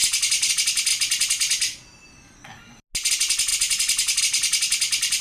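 Cucak jenggot, a caged bulbul, singing a fast, unbroken buzzy trill of more than ten sharp high notes a second. The trill breaks off for about a second just after one and a half seconds in, leaving a few faint thin notes, then starts again.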